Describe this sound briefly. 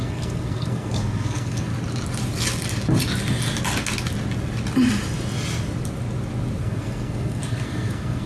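Sipping from drinking glasses, with two sharp knocks of glasses set down on the table, over a steady low hum.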